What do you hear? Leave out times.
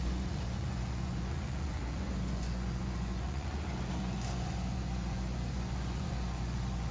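Engine of a small Mitsubishi bus heard from inside the cabin as it drives along a rough dirt road.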